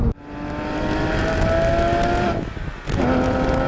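Porsche 997.1 GT3 RS's naturally aspirated 3.6-litre flat-six accelerating hard, its pitch climbing through the revs. It breaks off about two and a half seconds in for a gear change and then pulls again from lower revs.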